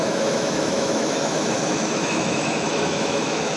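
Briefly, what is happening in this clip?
Truck-mounted hydraulic borewell pipe-lifting rig running steadily: engine and hydraulic pump under load.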